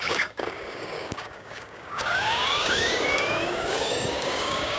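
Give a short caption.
RC monster truck's motor and gears whining as it runs along asphalt at nearly, but not quite, full throttle.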